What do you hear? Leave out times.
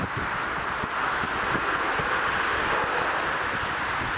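Jet engines of a Boeing 737-700 on its landing rollout, a steady rush that holds level as the airliner decelerates on the runway.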